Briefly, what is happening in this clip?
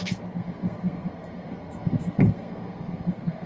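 Kittens playing with a feather wand toy on a hardwood floor: scattered taps and thumps from pouncing paws and the toy hitting the boards, over a steady low room hum.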